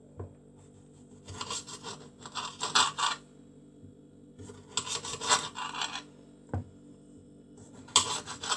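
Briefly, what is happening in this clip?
Kitchen knife sawing through tomatoes: four spells of quick back-and-forth scraping strokes, with a few single knocks in between.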